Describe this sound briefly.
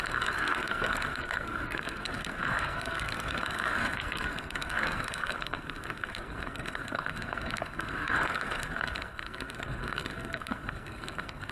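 Heavy rain drops striking a handlebar-mounted action camera's housing on a moving motorcycle, heard as many sharp irregular ticks over a muffled, steady ride noise.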